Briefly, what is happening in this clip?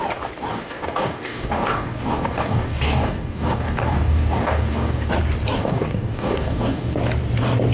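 Mother dog licking and cleaning her newborn puppies: a run of short, wet clicking mouth sounds.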